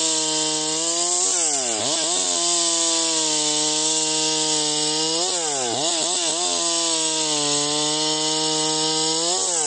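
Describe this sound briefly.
Freshly built, ported Farmertec MS660 two-stroke chainsaw with a 54 mm bore, on its first break-in cuts, running at high revs through a log.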